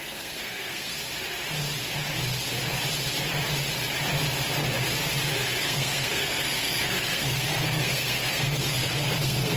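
Two-shaft automatic roll cutting machine running its cutting cycle: a low motor hum and a hiss that grow steadily louder over about twelve seconds, then drop off sharply at the end.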